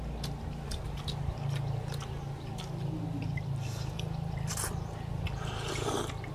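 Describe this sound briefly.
People eating beef pho fast: noodles and broth slurped in several loud bursts, with chopsticks and spoons clicking against the bowls, over a low steady hum.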